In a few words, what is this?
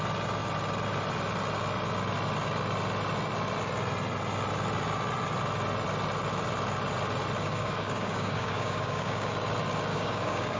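tractor engine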